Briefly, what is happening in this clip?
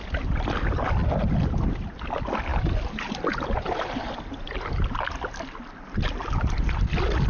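Water splashing and lapping around a kayak, with irregular small knocks and clicks on the hull and gear. Wind buffets the microphone in uneven low rumbles.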